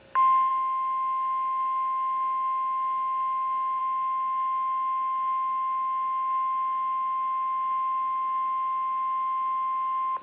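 NOAA Weather Radio 1050 Hz warning alarm tone from a weather radio: one steady high beep held for about ten seconds, starting just under half a second in and cutting off sharply. It is sounded as the weekly test of the radio alarm system.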